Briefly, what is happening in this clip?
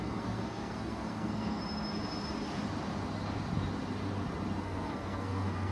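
Electric locomotive hauling a rake of passenger coaches as it comes in alongside the platform.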